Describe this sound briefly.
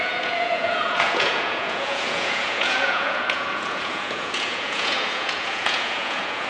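Ice hockey play: irregular sharp clacks and knocks of sticks, puck and boards over steady rink noise.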